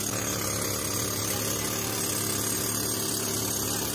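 Pneumatic rock drill hammering steadily into a granite block, a loud continuous rattle.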